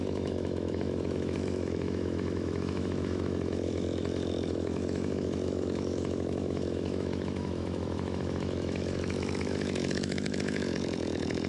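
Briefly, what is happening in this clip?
Stihl MS 200T two-stroke top-handle chainsaw idling steadily.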